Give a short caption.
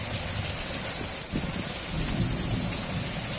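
Heavy rain falling steadily, a dense even hiss.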